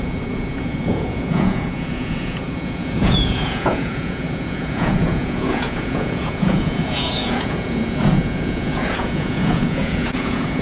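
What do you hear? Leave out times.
Steam locomotives moving slowly along a shop track.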